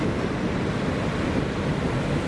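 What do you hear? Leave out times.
Surf breaking and wind on the microphone, with the steady hum of a ski-boat's outboard motors running as it punches out through the waves.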